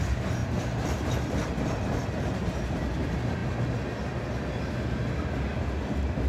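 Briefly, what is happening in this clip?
Freight train's hopper and tank cars rolling past: a loud, steady rumble of steel wheels on the rails, with clickety-clack clicking from the wheels going over the track throughout.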